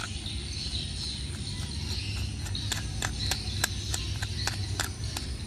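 Small screwdriver working a stiff screw in a plastic toy train's battery compartment: scattered light clicks and scrapes of metal on plastic. Insects chirp steadily in the background.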